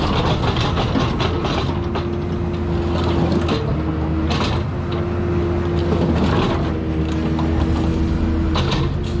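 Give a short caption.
Excavator at work on a car: a steady diesel engine drone under a held whine that shifts slightly in pitch, with repeated clanks and crunches of metal being torn and crushed.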